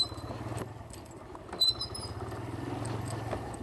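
Motorcycle engine running at low, steady revs, with small knocks and rattles from the bike on an offroad track. Two brief high squeaks, one near the start and one about halfway.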